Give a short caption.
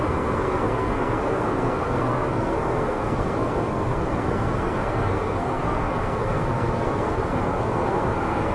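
Jet engine noise from a Boeing 777-300ER's GE90-115B turbofans: an even, steady rumble that neither rises nor falls.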